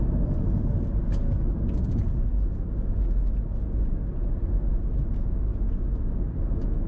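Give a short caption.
Car driving along: a steady low rumble of engine and tyre noise, with faint ticks and small rattles now and then.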